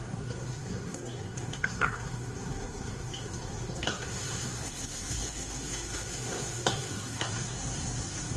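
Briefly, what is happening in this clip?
Dried shrimp stir-frying in a steel wok: a steady sizzle, with a metal spatula scraping and clinking against the wok at irregular moments.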